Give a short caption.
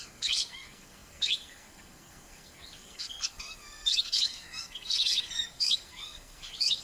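Plum-headed parakeet calling.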